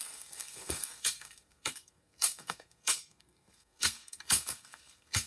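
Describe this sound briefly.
Machete chopping and whittling a thin wooden stick.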